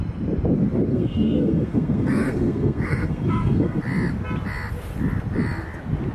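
A crow cawing, a string of about five or six short caws starting about two seconds in, over a gusty low rumble of wind on the microphone.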